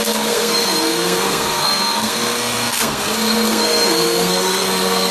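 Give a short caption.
Bagless upright vacuum cleaner running over carpet.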